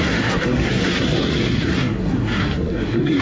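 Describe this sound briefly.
Lorry running on the road, a steady low engine drone with frequent short rattles and knocks over it.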